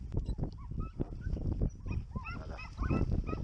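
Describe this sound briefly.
A pack of hounds giving tongue.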